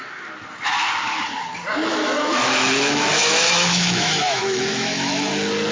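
Air-cooled flat-six of a classic Porsche 911 rally car at full throttle as it passes close by. The engine note climbs from about one and a half seconds in and is loudest in the middle, then stays high to the end.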